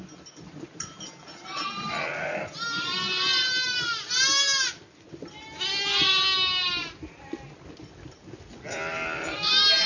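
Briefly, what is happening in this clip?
Flock of sheep bleating: a steady run of calls, many overlapping, some of them high-pitched.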